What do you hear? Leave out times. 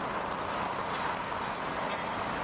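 Three bursts of a handheld power tool working on the site's steel and timber, each winding up and falling away in pitch, over steady noise of heavy machinery and street traffic.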